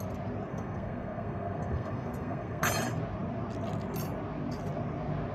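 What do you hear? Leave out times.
Metal kara bracelets clinking against each other as they are handled.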